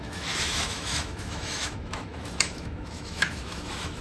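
Hands pressing and rubbing a large stiff scenery panel into place on a model railway layout: faint soft rubbing and scraping, with two light clicks about two and a half and three and a half seconds in.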